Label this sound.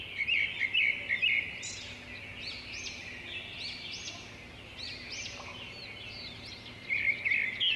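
bird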